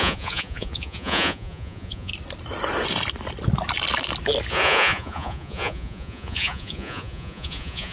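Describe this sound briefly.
A cow drinking water from a muddy puddle, sucking and slurping in irregular wet gulps.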